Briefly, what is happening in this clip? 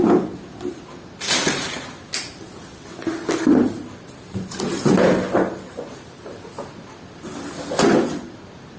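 Paperback study books being handled and laid down one after another on a concrete floor.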